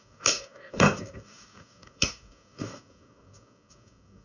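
Stampin' Blends alcohol markers being handled, their plastic caps and barrels clicking and tapping on the desk: four sharp clicks within the first three seconds, the second the loudest.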